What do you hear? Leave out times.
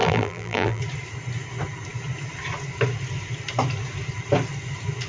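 Wooden spatula scraping and tapping against a nonstick wok while stirring raw ground spice paste in oil, in irregular knocks.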